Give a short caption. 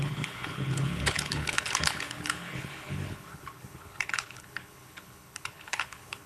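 Hands handling a smart band's cardboard box and clear plastic tray.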